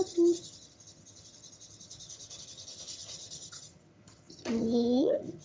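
Felt-tip marker scribbling back and forth on paper while colouring in, a faint fast even run of strokes that stops about three and a half seconds in. A child's voice sings a few short syllables at the start and makes a short rising hum near the end.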